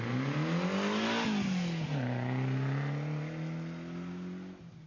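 Off-road car's engine revving up, dropping back about one and a half seconds in, then holding steady revs before falling away near the end.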